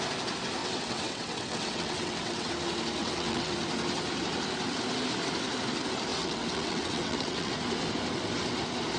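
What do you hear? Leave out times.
Paddy combine harvester running steadily: a loud, even mechanical noise with a faint engine hum that wavers slightly in pitch.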